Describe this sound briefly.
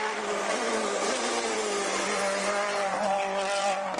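Rally cars at speed on a forest special stage. One car's engine rises to a loud pitch that climbs and drops again and again as it shifts gears.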